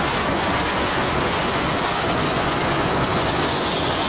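Strong storm wind with rain during a tornado, a steady loud rushing noise with no breaks.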